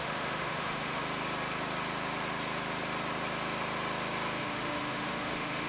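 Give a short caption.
Small single-cylinder kart engine running steadily under load, chain-driving the hydraulic pump of a homemade dyno on a chain-stretching break-in run.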